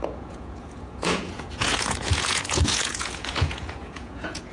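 Plastic toy packaging crinkling and rustling as it is handled, after a sharp click about half a second in.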